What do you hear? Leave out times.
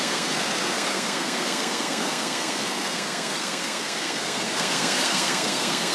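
Surf.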